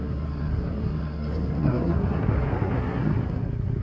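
TVS NTorq 125 scooter's single-cylinder engine running steadily while riding, with wind and road noise over it.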